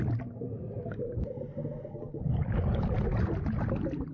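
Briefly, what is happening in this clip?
A scuba diver breathing through a regulator underwater.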